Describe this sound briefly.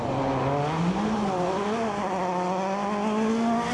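Citroën DS3 WRC rally car's turbocharged 1.6-litre four-cylinder engine running hard at high revs, its pitch rising under acceleration and dropping at gear changes.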